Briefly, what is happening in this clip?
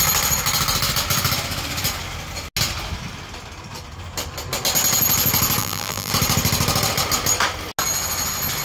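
Jackhammer breaking concrete, hammering rapidly in long bursts that stop abruptly a few times.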